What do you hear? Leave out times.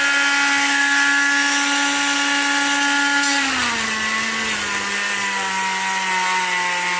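Handheld rotary tool with a sanding pad, worked against a steel plane blade. Its motor whine drops and rises in pitch a few times.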